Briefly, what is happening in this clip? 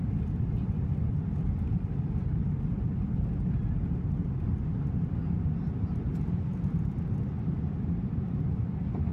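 Cabin noise of an Airbus A319 taking off, heard from a seat over the wing: the jet engines at takeoff thrust and the rushing air make a steady deep rumble as the airliner lifts off and climbs.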